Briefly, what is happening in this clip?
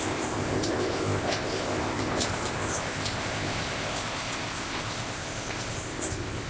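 Hummingbirds at a nectar feeder giving many short, high chips and squeaks, scattered irregularly over a steady background hiss and low hum.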